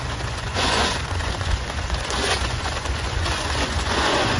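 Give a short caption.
Clear plastic stretch wrap pulled off its roll and wound over branch poles, crackling and rustling, with several louder pulls.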